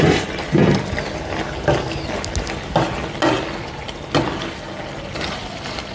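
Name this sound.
stirring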